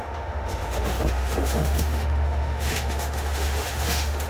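A large diamond-painting canvas being laid down and smoothed by hand: soft rustling and a few light ticks over a steady low rumble.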